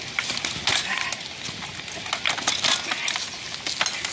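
A small BMX-style bicycle clicking and rattling as it is ridden slowly over a rough road: irregular sharp clicks, the loudest about two and a half seconds in, over a steady hiss.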